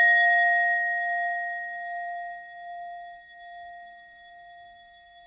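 A single bell struck once, ringing out in a clear tone that fades slowly with a wavering loudness. It marks the change from one qigong exercise to the next.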